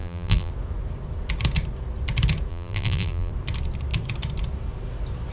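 Typing on a Cherry MX 10.0N mechanical keyboard with low-profile MX Speed switches: short bursts of several quick key clacks at a time, a pause between each burst.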